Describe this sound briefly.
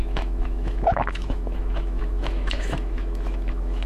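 Close-miked person biting and chewing a crunchy pink food, with many crisp crunches and wet mouth sounds coming in irregular clusters. A steady low hum runs underneath.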